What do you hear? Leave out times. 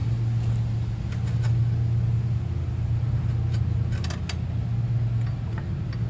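Small metal clicks and clinks, scattered and irregular, as a drum-brake rod and its return spring are worked by hand into the rear brake arm. A steady low mechanical hum runs underneath.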